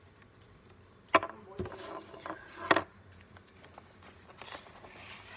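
A few sharp knocks on a tabletop, the loudest about a second in and two more within the next couple of seconds, as a marker is put down on the table; then paper rustling as a sheet of drawing paper is lifted and handled.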